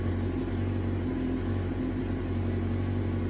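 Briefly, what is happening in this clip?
Turbocharged 2008 Suzuki GSX-R1000 inline-four engine idling steadily on a MaxxECU standalone ECU, its idle speed slowly rising as the ECU fine-tunes itself. The tuner judges it a healthy engine.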